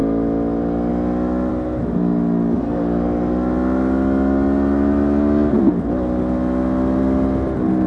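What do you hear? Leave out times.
Yamaha R1's inline-four engine through an Akrapovic exhaust while being ridden.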